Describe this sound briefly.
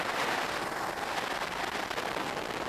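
Go-kart engine running hard through a lap, heard from the seat, its pitch rising and falling with the throttle through the corners.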